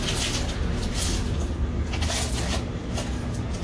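Foil trading-card pack crinkling as it is torn open and pulled apart by hand, in short irregular rustles.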